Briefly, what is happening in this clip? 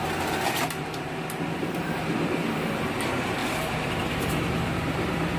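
Cassette-loading mechanism of a Panasonic VHS front-loading VCR running as a tape is drawn in and loaded: a steady motor hum with several sharp mechanical clicks.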